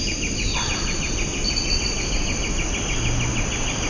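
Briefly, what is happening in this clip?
Tropical rainforest ambience from camera-trap microphones: a steady high insect drone in several layered tones.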